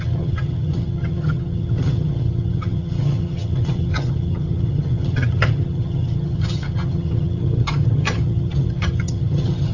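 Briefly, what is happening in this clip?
A fork's tines pricking rounds of puff pastry on a parchment-lined baking tray, making scattered light taps and clicks, over a steady low hum.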